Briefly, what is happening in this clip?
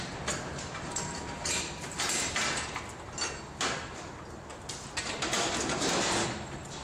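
Metal knocks, clicks and scraping as a long metal channel section is shifted and handled on a steel dolly. Several longer scraping or rushing bursts come and go between the knocks.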